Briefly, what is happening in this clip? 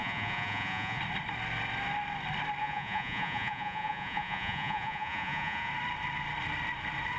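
Dirt late model race car's V8 engine running hard at speed, heard from inside the cockpit as a loud, steady drone.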